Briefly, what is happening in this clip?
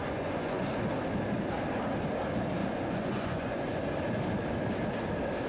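Passenger train coaches rolling past, their wheels clattering over the rail joints in a steady, continuous rumble.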